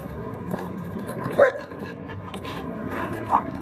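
A dog barks twice, short calls about two seconds apart, the first one and a half seconds in and the second near the end.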